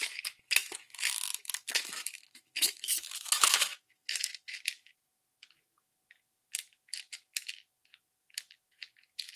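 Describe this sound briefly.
Clear plastic blister packaging crinkling and small plastic toy pots and pans clicking as they are handled: scattered sharp clicks, with two longer spells of dense crackling rustle.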